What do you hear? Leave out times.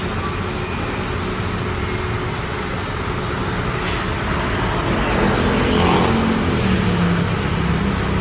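Large diesel bus engine idling steadily, a constant low hum.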